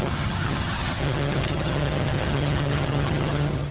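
Tram running in street traffic: a steady rumble and noise, with a low steady hum that sets in about a second in.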